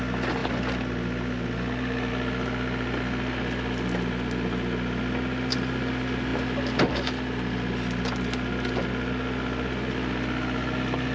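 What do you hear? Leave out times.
Excavator diesel engine running steadily.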